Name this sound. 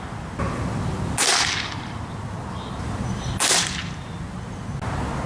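air rifle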